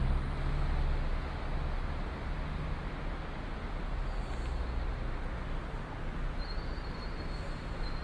內灣大橋, Hengshan Township - next to the bridge
On the bridge, Traffic sound, stream